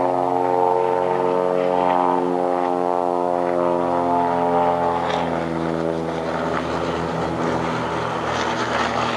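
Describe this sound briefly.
A steady engine-like drone holding one pitch.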